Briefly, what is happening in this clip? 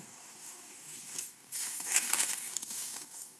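Handling noise from an iPhone being moved around.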